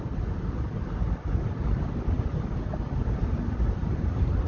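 Steady wind noise on the microphone mixed with the low road rumble of a moving car.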